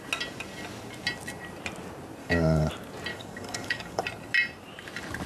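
Scattered light metallic clicks and clinks as a Kawasaki ZZR1100's cylinder block is handled over its pistons and the cam chain is fed up through the block's chain tunnel, with a short hummed voice sound about halfway.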